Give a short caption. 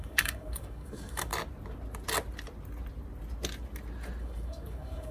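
Scattered small metallic clicks and light rattles as harness ring terminals and their nuts are fitted by hand onto an auxiliary battery's terminal studs and run up finger tight, over a low steady background hum.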